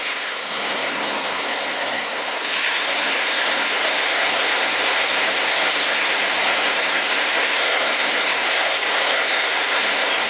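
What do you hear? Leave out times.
Wood-Mizer LT40 bandsaw mill's engine running while the band blade saws through a cottonwood log.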